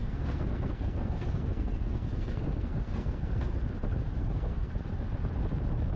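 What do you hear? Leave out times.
Wind rushing and buffeting over the microphone of a bicycle ridden at racing speed, a loud, steady low rumble with faint clicks scattered through it.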